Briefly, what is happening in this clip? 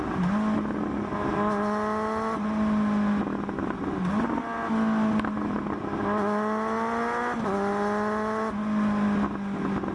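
Kawasaki Z900 inline-four motorcycle engine through an SC-Project S1 GP exhaust, in a tunnel, running loud and repeatedly revving up.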